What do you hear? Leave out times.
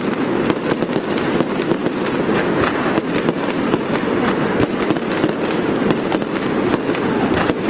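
Aerial fireworks bursting in a dense, unbroken barrage: bangs and crackles packed so close that they run together with no pause.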